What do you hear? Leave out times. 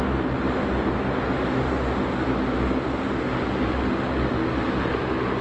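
Lockheed C-130H Hercules taxiing, its four Allison T56 turboprop engines running at low taxi power: a steady, loud drone with a hum of several low, even propeller tones.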